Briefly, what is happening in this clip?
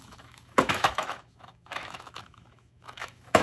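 Crinkling of plastic packaging as craft supplies are handled, in a few short bursts.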